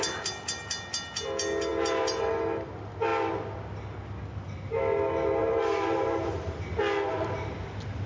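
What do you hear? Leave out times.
Amtrak P42DC diesel locomotive horn blowing the grade-crossing signal: long, long, short.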